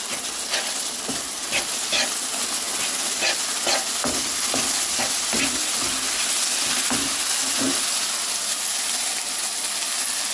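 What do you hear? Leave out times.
Vegetables sizzling in oil in a pan while semolina (rava) is poured in and stirred with a wooden spatula, which scrapes and clicks against the pan.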